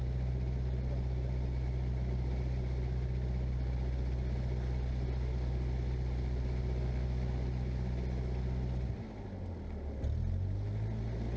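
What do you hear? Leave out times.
Cessna 172's piston engine and propeller running steadily, heard loud from inside the cabin.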